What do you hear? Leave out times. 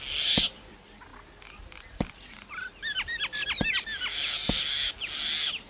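Small birds chirping and twittering in quick, high calls, coming in repeated bursts with sharp clicks.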